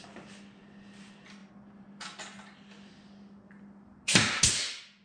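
Pneumatic nail gun firing twice into a wooden frame, two sharp shots about a third of a second apart, the second followed by a brief hiss.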